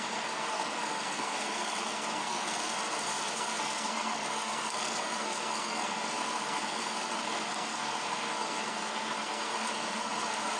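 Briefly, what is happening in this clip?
7.5 kW electric pellet mill running steadily, pressing rye straw mixed with spruce sawdust into pellets, with a constant hum.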